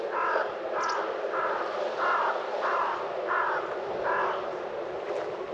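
A crow cawing seven times in an even series, about one and a half caws a second.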